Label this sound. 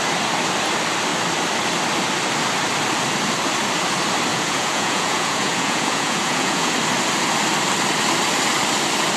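floodwater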